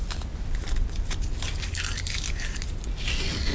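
Masking tape being peeled off a sheet of watercolour paper: a few light crackles and ticks as the tape is lifted, then a louder, longer tearing noise near the end as a strip comes away.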